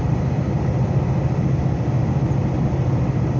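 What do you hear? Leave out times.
Diesel express train heard from inside the passenger car as it pulls away from a station.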